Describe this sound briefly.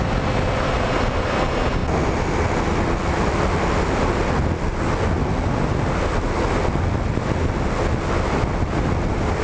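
Steady rush of wind over the onboard camera's microphone on an RC flying wing in flight, with the faint steady tone of its motor and propeller underneath.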